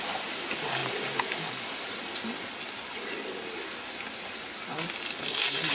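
An insect chirping steadily in a quick even rhythm, about four high chirps a second, with a few faint low grunts. About five seconds in comes a brief burst of noise, the loudest sound.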